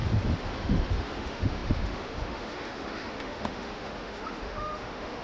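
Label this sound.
wind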